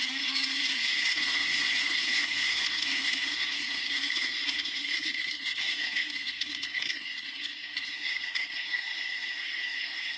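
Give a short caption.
Turbocharged 1.4 K-series engine of a Vision V89 clubmans racing car, heard onboard, the revs climbing and dropping sharply several times as it accelerates and changes gear. A steady high whine runs over the engine note.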